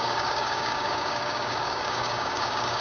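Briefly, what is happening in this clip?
Vertical milling machine running with its face-milling cutter spinning, as the cutter is brought down to touch off on the part.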